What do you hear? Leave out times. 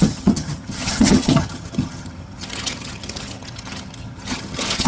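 A large cardboard box handled and tipped up by hand: cardboard and plastic packaging rustling and scraping.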